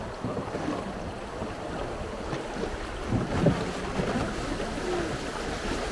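Mountain river water flowing and splashing around a raft, with wind buffeting the microphone as a low rumble.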